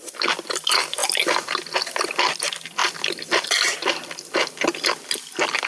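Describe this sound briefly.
A person chewing food close to the microphone: a steady stream of small wet clicks and crackles from the mouth.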